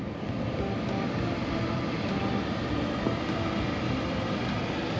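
Steady low wind rumble on the microphone, with a few faint footsteps on the banked track's surface.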